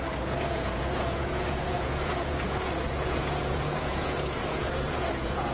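Engine of a Soviet-era off-road vehicle running steadily under load while it climbs a rocky track, heard inside the cab as a low, even drone with rattling and road noise over it.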